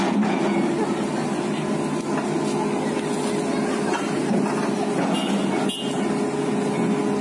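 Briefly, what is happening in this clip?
Engine running with a steady drone, with scattered knocking and rattling over it.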